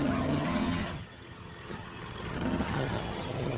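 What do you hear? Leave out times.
Husaberg TE 300 two-stroke single-cylinder enduro motorcycle engine revving under load on a steep snowy climb.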